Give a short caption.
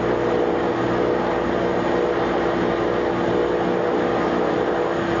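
Twin Otter's Pratt & Whitney Canada PT6A turboprop engines and propellers heard from inside the cabin, running at taxi power as a steady drone.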